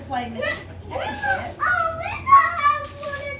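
A small child's voice, chattering and exclaiming in high-pitched sounds without clear words.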